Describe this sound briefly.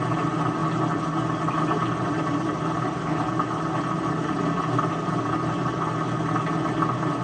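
A steady mechanical hum, even and unchanging, with a constant drone and a faint hiss over it.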